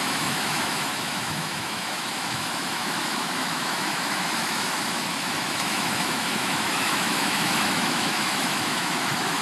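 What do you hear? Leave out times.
Small surf breaking and washing up a sandy beach.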